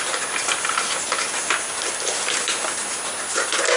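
Handling noise from a plastic RC radio transmitter being turned over in the hands above its polystyrene packaging: faint scattered clicks and rustles, then a couple of louder plastic clacks near the end.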